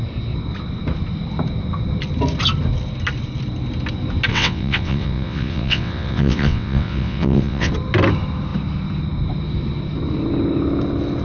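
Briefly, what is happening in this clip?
Fishing gear being handled in a boat.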